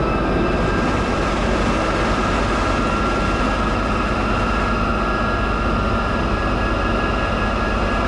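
Freight train running through the station: a steady rumble with a high, steady whine over it that slides down in pitch near the end.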